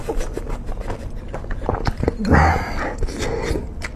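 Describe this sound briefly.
Close-miked eating of shrimp: scattered wet mouth clicks and smacks of chewing.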